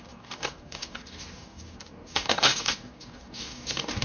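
Tarot cards being shuffled by hand, light card-against-card slaps and slides, with a louder flurry about two and a half seconds in.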